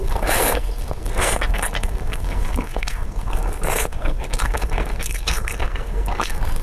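Close-up bites and chewing into a baked food with a crunchy crust: several crisp crunches with small crackling clicks between, the biggest crunch near the end.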